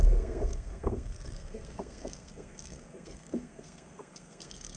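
Handling noises while a small fish is unhooked aboard a fishing kayak: a burst of low rustling and knocking at the start, then scattered light clicks and taps that grow fainter.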